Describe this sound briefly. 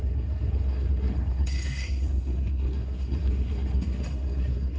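Freight train of tank cars and boxcars rolling past close by, with a steady low rumble.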